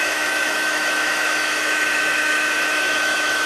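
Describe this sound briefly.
Handheld craft heat tool (embossing heat gun) running steadily: a rush of hot air with a constant high-pitched fan whine, drying wet watercolor paper.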